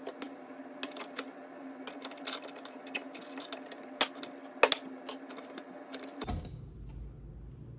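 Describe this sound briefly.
Hand tools prying and scraping the broken remains of an old center drawer guide off the back of a drawer.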